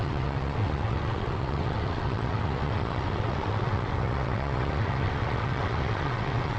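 Steady low drone of a heavy-lift cargo ship's engine under way, with an even background hiss.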